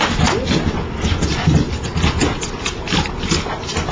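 Two Boston terriers' claws clicking and tapping on a hardwood floor as they move about, in quick, irregular taps.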